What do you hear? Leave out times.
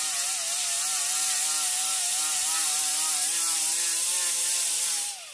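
Small rotary power tool spinning an abrasive grinding disc against a brake caliper piston, grinding off surface rust with a steady whine that wavers with the pressure.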